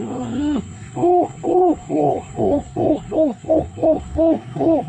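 A pitched call that rises once, then repeats as a steady run of arched hooting notes, about three a second.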